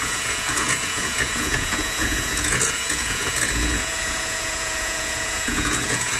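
Electric hand mixer running steadily at speed with a steady whine, its twin beaters whisking thick cake batter in a glass bowl.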